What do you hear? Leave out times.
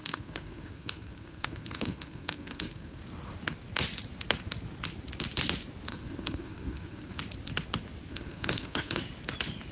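Small wood campfire crackling.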